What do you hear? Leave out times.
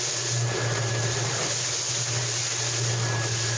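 Motorboat engine running steadily, with wind and water noise.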